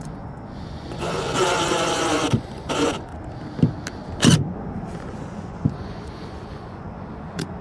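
Cordless drill/driver whirring in short runs as it drives a screw through a sticker into a plywood trailer wall: a run of about a second and a half, a brief one, then another near the end, with a few sharp clicks in between.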